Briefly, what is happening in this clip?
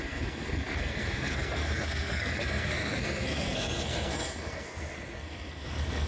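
Covered hopper cars of a CN freight train rolling past, their steel wheels making a steady rumble and clicking over the rail joints.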